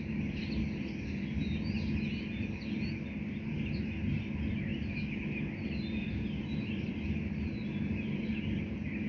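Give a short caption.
Birds chirping faintly, short high chirps scattered throughout, over a continuous low outdoor rumble.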